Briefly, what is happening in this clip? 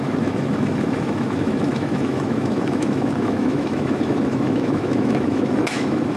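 Electric kettle heating toward the boil with a steady rumble.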